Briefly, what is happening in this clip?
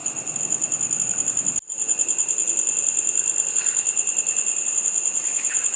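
Crickets chirring in a steady, high-pitched chorus.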